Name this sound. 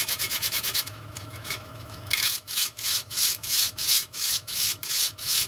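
file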